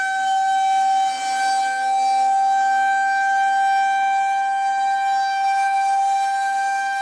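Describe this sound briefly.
Federal Signal 2001-130 electromechanical rotating siren sounding a steady single-pitch tone.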